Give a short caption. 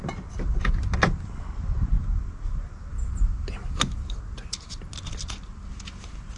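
Scattered clicks and clinks of metal intake parts and hand tools being handled and fitted in a car's engine bay.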